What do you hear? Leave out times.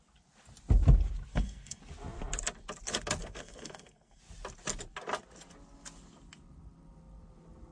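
Keys jangling and scattered clicks and knocks inside a van.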